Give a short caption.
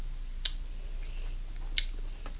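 Close-up eating sounds: a person biting into raw lime-marinated crab and chewing, in an irregular string of sharp crunches and clicks as the softish shell gives way.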